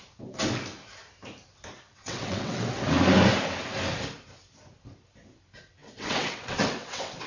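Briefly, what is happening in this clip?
A large cardboard shipping carton being unpacked by hand: its plastic strap pulled off and the flaps opened and folded back, with scraping, rustling and sharp knocks of cardboard.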